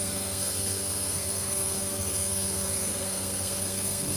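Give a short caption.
Longtail boat's engine running at a steady pitch under way, a continuous drone over a broad hiss.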